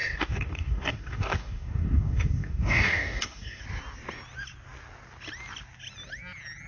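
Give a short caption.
A spade cutting into turf and soil, with scattered knocks and scrapes as the blade levers out clods.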